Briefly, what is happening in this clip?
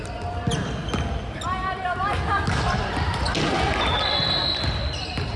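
Indoor volleyball play echoing in a large gymnasium: players' voices and calls overlap throughout, with the sharp knocks of the ball being struck. A few brief high squeaks are heard now and then.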